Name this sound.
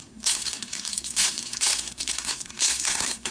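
foil wrapper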